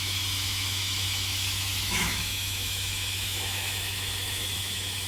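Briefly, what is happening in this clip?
Steam locomotive hissing steam steadily.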